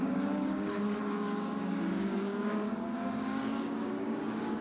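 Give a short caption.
Several GT3 race car engines accelerating hard together, each climbing in pitch and dropping back as it shifts up through the gears, overlapping as a pack of cars passes.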